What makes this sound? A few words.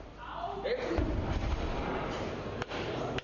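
barbell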